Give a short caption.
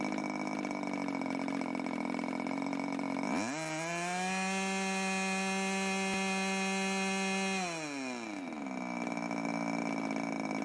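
Webra Silverline .61 two-stroke glow engine, ringed and cross-flow scavenged, swinging an 11x7 propeller. It idles.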